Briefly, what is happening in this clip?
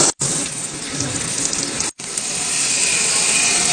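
Cleaning a glass shelf in a run of short cuts: a sponge rubbing over the soapy glass.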